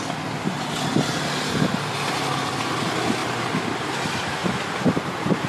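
Steady road traffic as cars pass along a multi-lane city road, with tyre and engine noise swelling as a car goes by. A few short low thumps come and go.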